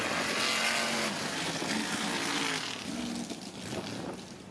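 Pickup truck engines at full throttle under load, racing up a snowy slope. The engine pitch climbs and breaks off several times, and the sound falls away near the end.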